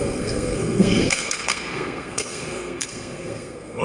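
Five sharp hand slaps spread over about two seconds: a coach smacking a weightlifter's back and shoulders to rouse him just before his attempt.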